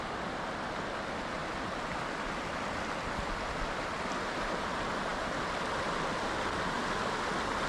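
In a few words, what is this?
stream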